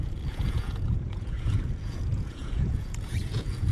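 Wind buffeting the microphone, a loud gusty low rumble.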